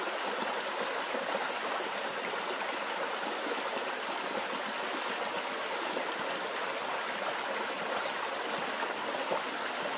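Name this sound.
stream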